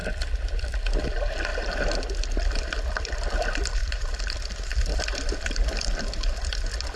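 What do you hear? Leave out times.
Underwater sound picked up by a camera below the surface.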